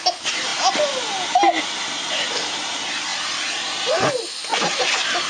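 Baby laughing and squealing in short bursts over the steady hiss of a running vacuum cleaner drawing air through its hose wand; the hiss dips briefly about four seconds in.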